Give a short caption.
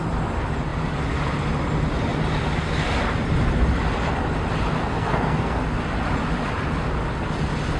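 Car engine and tyre noise heard from inside the cabin while driving a narrow lane.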